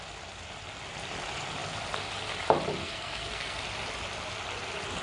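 Sauce of garlic, ghee, chicken stock and lemon juice bubbling and sizzling in a non-stick wok at a rolling simmer, growing a little louder after about a second. A single short click comes near the middle.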